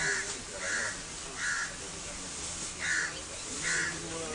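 A crow cawing repeatedly: two runs of three harsh caws, with a short pause between them. Faint voices murmur underneath.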